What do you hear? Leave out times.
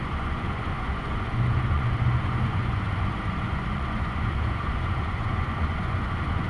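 Steady low rumble of vehicle engines and road traffic.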